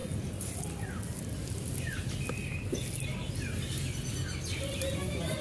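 Small birds chirping, short falling calls repeated about once a second over a steady low background rumble, with a couple of light clicks.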